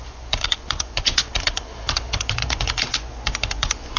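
Typing on a computer keyboard: a quick, uneven run of key clicks, several a second, over a low steady hum.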